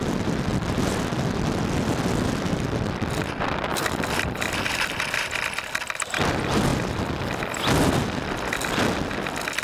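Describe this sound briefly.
Wind rushing over the on-board camera of a radio-controlled PT-17 Stearman model biplane in flight, with its motor and propeller running underneath.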